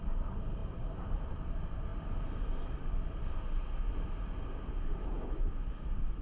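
Wind buffeting a GoPro microphone, a gusting low rumble over a steady rush of ocean surf.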